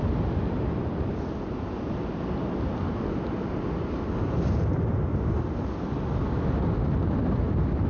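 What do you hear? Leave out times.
Storm surf breaking on a shallow sandy beach: a dense, steady wash of waves with strong wind buffeting the microphone.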